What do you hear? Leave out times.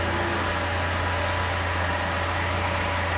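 Steady low hum with a constant hiss and a few faint high tones, unchanging throughout, with no distinct event.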